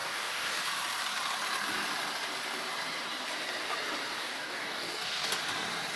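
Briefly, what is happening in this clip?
Model trains running on the layout: a steady whir of small electric locomotive motors and wheels rolling on the rails, with a faint, even high hum.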